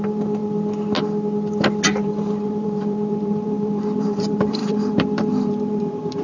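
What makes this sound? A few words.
hand tools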